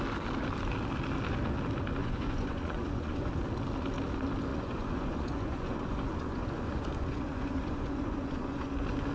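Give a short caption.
Electric mountain bike ridden fast on a gravel track: tyres crunching and rattling over the gravel, with wind buffeting the microphone and a steady low hum underneath.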